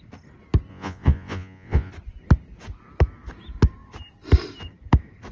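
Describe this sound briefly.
Football being kept up off the feet.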